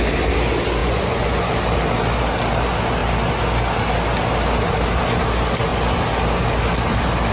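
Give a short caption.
Outdoor 4-ton central air-conditioning condenser running: a steady low compressor hum with the rush of its fan.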